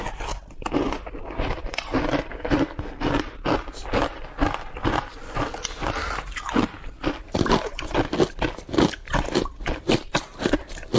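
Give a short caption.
Matcha-coated ice being bitten and crunched close to the microphone, with spoons scraping through the ice; two eating tracks are layered, making a dense, unbroken run of crunches.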